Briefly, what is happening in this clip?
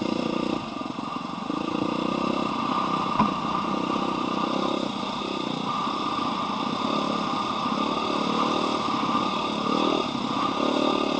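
Husqvarna dirt bike engine running under way, its pitch rising and falling over and over as the throttle is worked.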